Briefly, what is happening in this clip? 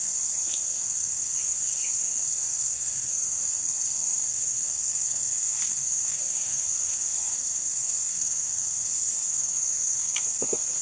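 A steady high-pitched insect chorus from the swamp forest, with a few faint clicks.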